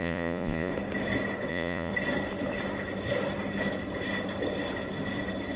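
Empty front-loading washing machine drum spinning, with a steady motor whine and hum.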